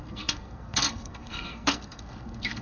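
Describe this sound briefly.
Burning wood crackling in a Pomoly Baker Oven wood stove: irregular sharp pops and snaps over a steady low rumble.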